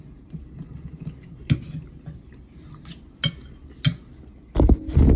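A fork clinking against a ceramic dinner plate in three sharp, separate clicks, then about a second of loud rubbing and knocking near the end.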